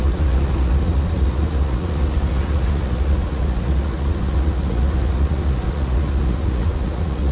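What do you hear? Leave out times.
Steady low rushing roar of river water discharging below a dam, unbroken, with no distinct events.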